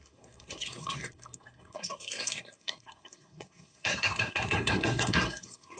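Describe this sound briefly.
Chicken curry with cream bubbling and spluttering in a cooking pot.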